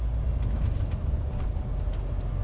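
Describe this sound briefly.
A MAN TGX 470 truck's six-cylinder diesel engine and road noise heard inside the cab while driving, a steady low rumble.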